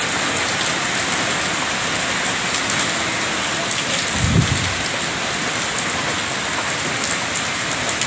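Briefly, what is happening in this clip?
Heavy rain falling steadily. A few low thumps come through it.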